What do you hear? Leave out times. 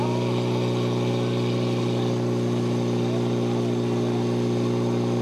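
Portable fire pump engine running at high revs, a steady drone while it drives water through the attack hoses to the nozzles.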